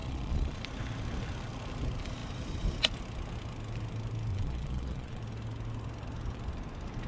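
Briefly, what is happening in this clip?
Wind buffeting the camera microphone during a bicycle ride, a heavy uneven rumble.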